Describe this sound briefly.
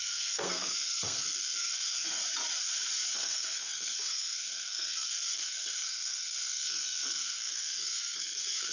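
Onions, tomatoes and whole spices sizzling steadily in hot oil in a pressure cooker pot, with a wooden spoon knocking and scraping against the pot as the mixture is stirred.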